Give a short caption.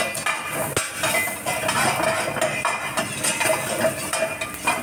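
Chopped onion and cumin sizzling in hot oil in a stainless steel frying pan while a metal ladle stirs and scrapes the pan.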